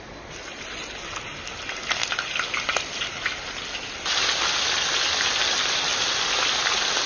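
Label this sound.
frying food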